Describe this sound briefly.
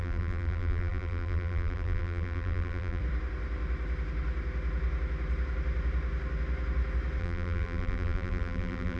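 Front-loading washing machine on its spin cycle, heard from inside the spinning drum: a heavy steady rumble with a motor whine that rises slowly in pitch as the drum gathers speed.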